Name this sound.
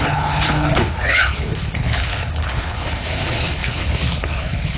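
cow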